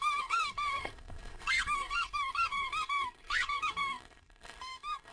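Squeakers inside a plush black-cat dog toy squeezed by hand again and again: a quick run of short squeaks, several a second, each bending up and back down in pitch, broken by two brief pauses.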